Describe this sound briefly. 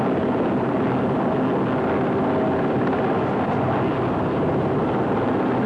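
Westland Sea King helicopter hovering low over the water, its rotor and engines running steadily and loudly.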